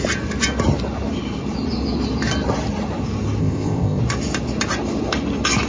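Dough balls being set down one by one in a stainless-steel pan, with a few scattered light taps and clinks of hand and dough against the metal.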